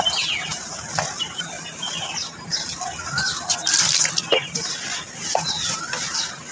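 Dry red dirt powder pouring onto wet mud and being crumbled by hand: soft gritty patters and scattered small crunches and clicks.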